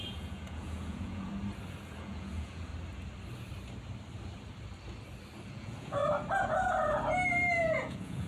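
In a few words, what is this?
rooster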